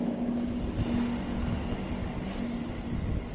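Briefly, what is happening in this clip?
Bicycles rolling slowly over paving.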